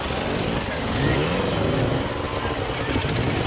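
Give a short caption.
Several off-road dirt bike engines revving up and down unevenly as riders pick their way up a steep rock climb, with spectators' voices mixed in.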